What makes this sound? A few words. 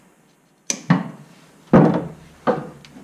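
hand tools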